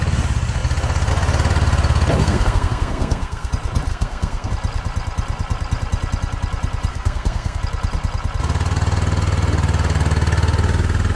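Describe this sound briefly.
Snowmobile engine running steadily.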